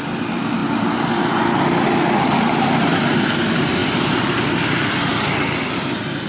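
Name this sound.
vehicle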